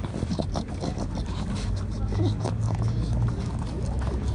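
A dog licking and nosing a rubber Kong toy stuffed with peanut butter on wooden decking: irregular small wet clicks and snuffles.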